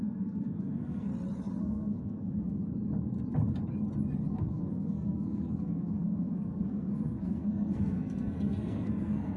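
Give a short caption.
Bogdan T701.10 trolleybus running, heard from inside the cabin: a steady low hum and rumble, with a few small knocks and rattles.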